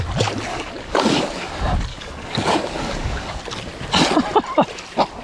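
Kayak paddle blades dipping and splashing in the water with each stroke, about one stroke a second, with wind on the microphone.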